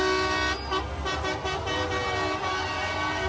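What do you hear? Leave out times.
Classic car horn honking.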